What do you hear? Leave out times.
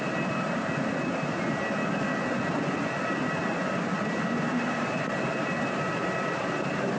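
Steady jet turbine whine over a low rumble, with a few high, steady whistling tones.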